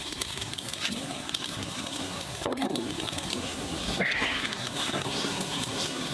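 Wood fire burning: a dense, steady crackling and hissing that grows a little louder about two and a half seconds in.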